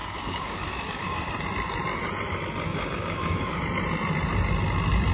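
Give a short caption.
HMT 5911 tractor, fitted with a 75 hp engine, running steadily under load as it pulls a working field machine.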